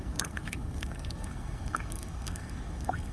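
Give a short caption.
Hot water dribbled a little at a time from a kettle onto coffee grounds in a paper filter.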